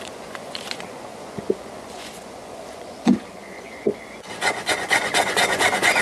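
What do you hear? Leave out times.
A few soft clicks.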